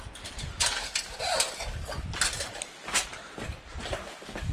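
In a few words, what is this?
handling noise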